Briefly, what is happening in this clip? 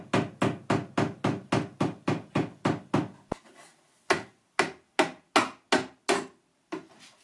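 Hammer tapping on wood. It begins with some quieter knocking and handling.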